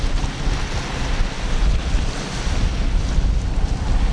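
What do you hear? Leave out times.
High-performance speedboat's outboard engines running hard through rough swells, their pitch rising and falling as the throttle and load change, over the rush of spray and surf.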